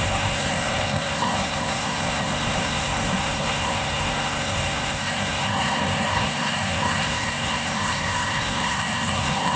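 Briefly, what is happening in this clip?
Airwolf-style scale RC model helicopter hovering close by, giving a steady whine of several pitches from its drive and rotor.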